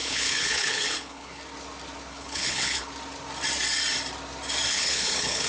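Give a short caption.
A wooden cot leg spinning on a lathe while a hand-held chisel cuts into it: a rough scraping hiss of wood being turned, surging and easing with each pass of the tool.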